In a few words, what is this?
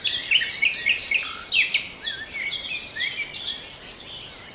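songbird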